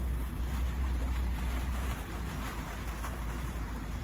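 A small stream running, a steady rush of water, with a low wind rumble on the microphone that fades near the end.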